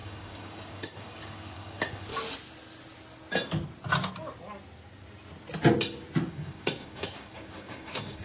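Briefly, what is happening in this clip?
Irregular metallic clinks and knocks from handling truck drum-brake shoes and their lining rivets.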